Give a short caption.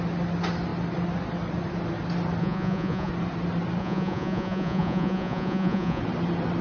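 TEMU2000 Puyuma Express tilting electric train pulling out of the station.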